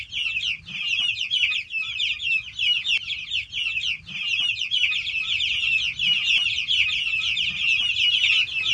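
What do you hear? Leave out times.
A large flock of young chicks peeping, many short, high, falling chirps overlapping without pause.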